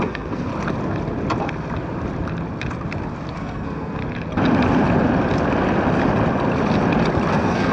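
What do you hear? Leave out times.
Wind buffeting the microphone over choppy water slapping against a fishing kayak's hull, a steady rushing noise.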